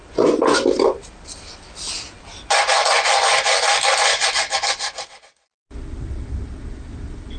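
Sandpaper rubbed back and forth by hand over a painted wooden cabinet, quick rasping strokes about five a second that stop abruptly. Before that, two shorter bursts of rough scraping.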